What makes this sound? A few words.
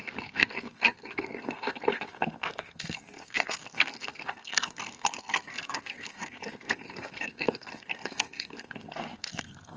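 eating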